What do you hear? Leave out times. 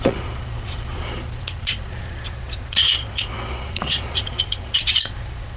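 Scattered clicks and small metallic clinks of a Glock 26 pistol being field-stripped, as the slide comes off the frame and the barrel and recoil spring are taken out and set down.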